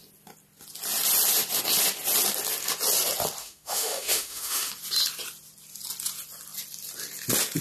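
A new button-up shirt's fabric rustling and swishing as it is handled and moved close to the microphone, starting about a second in, with a few dull bumps near the end.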